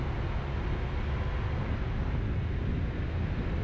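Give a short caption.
Steady road and traffic noise of a car driving on city streets: low rumble of tyres and engine with a noisy hiss over it. Faint engine tones rise and fall a few times.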